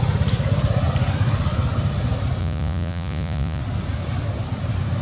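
A motor vehicle's engine running steadily with a low, fluttering rumble.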